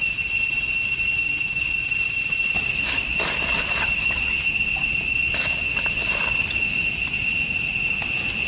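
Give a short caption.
Forest insects droning steadily at a high pitch.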